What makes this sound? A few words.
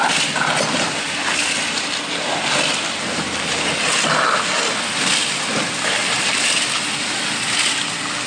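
cement mixer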